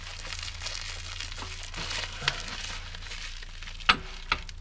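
Plastic wrap on a fresh air exhaust pipe crinkling as the pipe is handled and slipped onto a boat's exhaust port, with two sharp knocks close together near the end.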